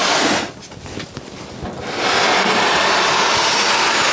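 A heavy TRS-80 Model II computer being dragged and turned on a desktop: a short stretch of scraping, then a longer one from about halfway through that stops abruptly.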